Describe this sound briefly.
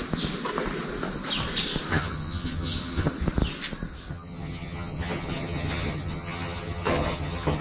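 Insects shrilling in a steady, high-pitched chorus, with a few faint knocks along the way.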